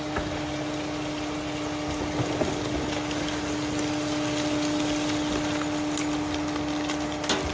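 Freightliner garbage truck's engine running with a steady hydraulic pump whine as the New Way rear loader's packer cycles through the hopper, with a few light clanks near the end.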